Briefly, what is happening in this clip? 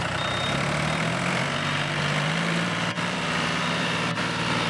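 John Deere tractor's diesel engine running steadily while powering a tractor-mounted combine harvester.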